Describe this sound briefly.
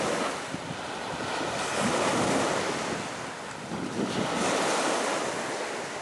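Sea waves breaking on a beach again and again.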